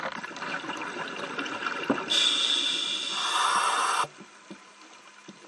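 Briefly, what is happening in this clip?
Scuba regulator breathing underwater.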